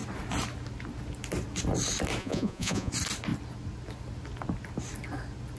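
Yorkshire terrier foraging in a plush carrot-patch snuffle mat, sniffing and chewing the treats it digs out: a run of short, irregular snuffles and chews between about one and a half and three and a half seconds in.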